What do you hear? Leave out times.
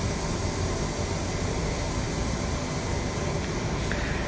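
Steady room background noise: an even hiss with a low hum and no distinct events.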